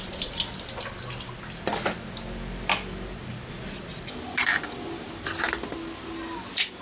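A kitchen knife cutting a carrot on a wooden chopping board: a few sharp, scattered taps of the blade against the board over a low room hum.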